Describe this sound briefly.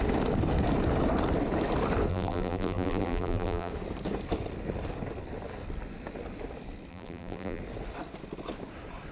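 Mountain bike descending a rough dirt trail: tyres rolling over dirt and stones, with wind rushing over the action camera's microphone and a light rattle of small clicks from the bike.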